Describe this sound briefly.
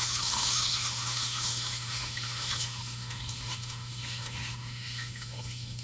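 Water pouring from a plastic batter bowl into a stainless steel stockpot over raw chicken breasts.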